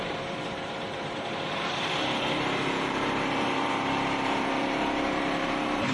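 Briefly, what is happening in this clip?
Richpeace single-needle quilting machine running, its stitching head and drive motors giving a steady mechanical hum whose tones shift a few times.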